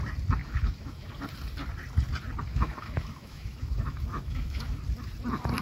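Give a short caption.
A flock of domestic ducks, faint: scattered short duck calls and clicks over a low rumble.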